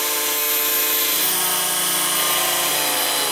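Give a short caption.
DeWalt angle grinder with an abrasive cut-off wheel whining up to speed and cutting through a plastic bumper cover, running steadily with its pitch shifting as the wheel bites.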